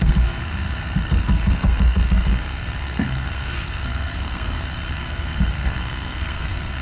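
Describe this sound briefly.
Steady electrical mains hum.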